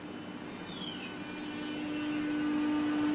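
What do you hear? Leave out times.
X'Trapolis 100 electric multiple unit pulling away from the platform.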